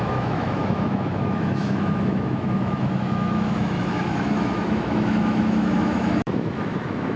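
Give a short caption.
Steady downtown street noise.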